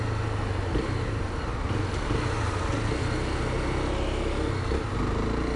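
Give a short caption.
Honda CB 300's single-cylinder engine running steadily while the bike is ridden, with heavy wind rush on the microphone.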